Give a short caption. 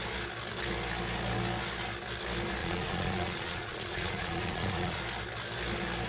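Small electric cement mixer running, its drum turning and tumbling dirt.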